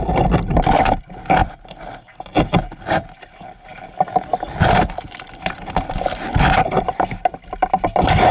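Water splashing and sloshing against a camera's housing at the waterline of an ice hole, with irregular knocks and scrapes of the housing against ice and gear. The loudest knocks come about four and a half and six and a half seconds in, with a quick run of them near the end.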